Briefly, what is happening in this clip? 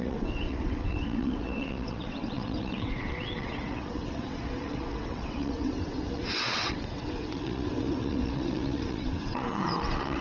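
Outdoor ambience.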